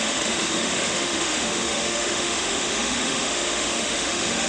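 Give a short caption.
Steady running noise inside a moving MUNI Metro light-rail car: the rumble of the car rolling along the track, with a faint steady whine.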